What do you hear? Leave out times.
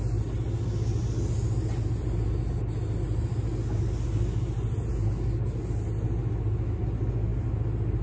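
A steady low hum, with faint soft rubbing of an alcohol-wetted rag wiped along the old finish of a piano case rim, working the alcohol in to melt scratches back into the finish.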